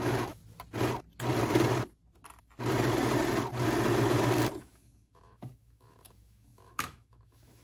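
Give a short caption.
Serger (overlocker) stitching a fabric seam in stops and starts.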